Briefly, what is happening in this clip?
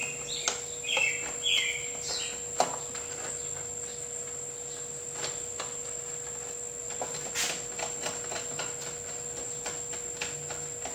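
Scattered light clicks and taps of small metal engine parts being handled and fitted back onto a Lawn-Boy mower engine, over a steady hum and a faint high whine.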